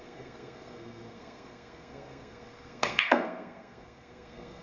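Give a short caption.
Pool cue tip striking the cue ball.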